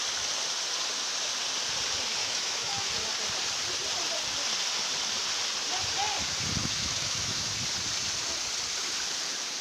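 A small waterfall's rushing water, a loud, steady hiss that does not change, with a few faint voices under it.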